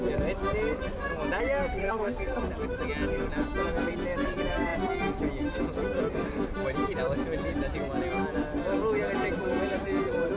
berlin, maybachufer: speakers corner neukölln - the city, the country & me: balkan street band
balkan street band with accordions and brass section
the city, the country & me: april 12, 2011